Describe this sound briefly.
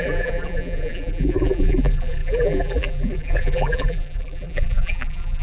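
Underwater ambience heard from below the sea surface: muffled water movement and gurgling with scattered small clicks and a faint steady high tone.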